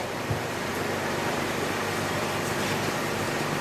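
Steady background room noise in a lull in speech: an even hiss with a faint low hum, holding at one level throughout.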